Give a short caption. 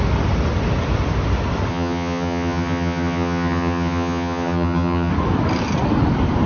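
City street traffic noise, a steady hum of cars on busy roads.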